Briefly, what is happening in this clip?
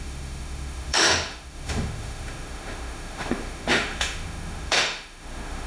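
Scattered clicks and clacks of hand tools and small transmission parts being handled on a workbench.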